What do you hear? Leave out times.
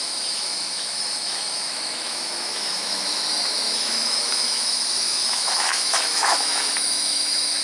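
Steady high-pitched chirring of insects, with a few light clicks.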